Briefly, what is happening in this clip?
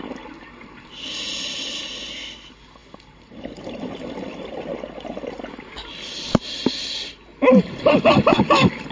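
Scuba diver breathing through a regulator underwater.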